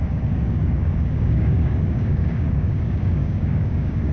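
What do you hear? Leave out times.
Steady low rumble on the open deck of a ship under way: wind buffeting the microphone together with the ship's running noise.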